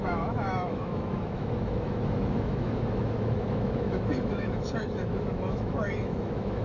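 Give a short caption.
Steady road and engine noise inside a moving car's cabin, with a person's voice coming and going over it.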